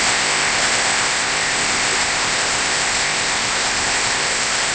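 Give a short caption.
Heavy tropical downpour: a steady, loud hiss of rain pouring through a tree's leaves and onto the roofs around.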